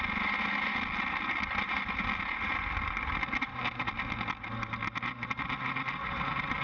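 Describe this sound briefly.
FS2.0 formula race car's engine running steadily, picked up by the car's onboard camera, its pitch wavering slightly now and then.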